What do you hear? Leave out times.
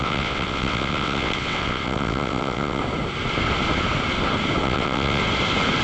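Wind rushing over the camera microphone during a downhill off-piste ski run, together with the hiss of skis sliding on snow; the noise rises and falls, dropping away briefly a few times.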